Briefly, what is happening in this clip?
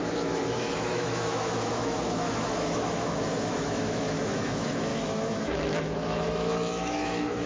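Super Late Model stock cars' V8 engines racing past at speed, loud and continuous. The engine pitch sweeps down each time a car goes by, with several pass-bys overlapping.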